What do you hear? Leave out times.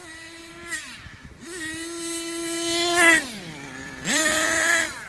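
HPI Savage radio-controlled monster truck's motor buzzing as it is driven, revving up and dropping off over and over.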